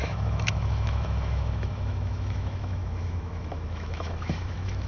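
Steady low rumble and hum aboard a small fishing boat moving slowly along the bank, with a few faint light clicks from the rod and reel as a crankbait is cast and retrieved.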